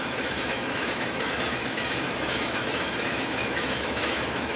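Petrol engine of a newly restored First World War Simplex narrow-gauge locomotive running steadily with a fast, even clatter.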